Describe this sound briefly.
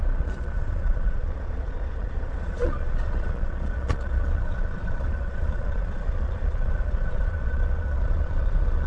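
Volvo semi truck's diesel engine running steadily with a low drone.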